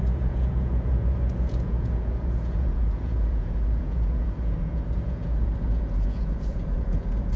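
Road and engine noise inside a moving car: a steady low rumble with tyre hiss above it.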